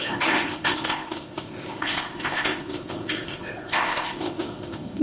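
Dry dog kibble clattering against a feeding bowl as dogs eat, a run of quick irregular rattles. A dog gives a short falling whine near the end.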